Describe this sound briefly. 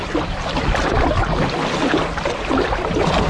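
Water splashing and lapping against a canoe as it is paddled across a lake: an even wash of small, irregular splashes.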